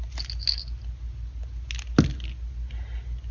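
Rabbit nosing and gnawing at a small wooden knot chew toy, the wooden pieces giving a few sharp clicks and knocks, the loudest about two seconds in. A steady low hum runs underneath.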